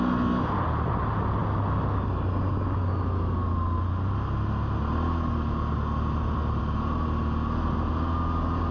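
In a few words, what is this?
ATV engine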